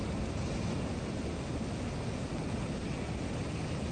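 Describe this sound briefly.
Floodwater rushing in a swollen, storm-fed creek: a steady noise of churning water.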